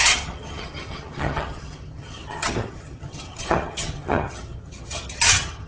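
Metal pet crate door and its slide-bolt latch rattling and clacking in short, irregular knocks as the animal inside works at the latch with its mouth.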